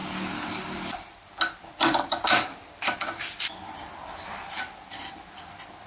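Hand screwdriver turning a small slotted steel screw into a padlock body. A few sharp metallic clicks come about one and a half seconds in, then faint intermittent scraping and ticking as the screw is driven.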